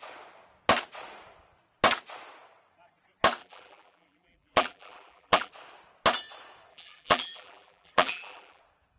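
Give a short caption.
Gunshots from a competitor's firearm at a 3-Gun match, each sharp report trailing off in an echo.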